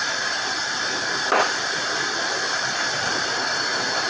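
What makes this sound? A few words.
cooking pot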